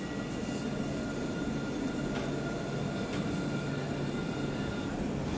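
Alstom Citadis electric tram running past at close range: a low rumble and hum with several thin, steady high whining tones from its electric drive, the whine stopping about five seconds in.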